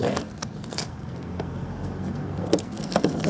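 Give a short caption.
Tape being peeled off a spray-painted dollhouse, in irregular tearing pulls and scrapes.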